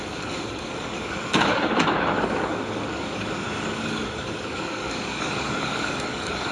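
Large building fire burning with a steady rushing crackle; a sudden loud crack about 1.4 s in, followed by a smaller one half a second later.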